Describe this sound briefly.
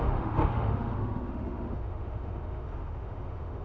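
KTM 500 EXC-F's single-cylinder four-stroke engine running near idle.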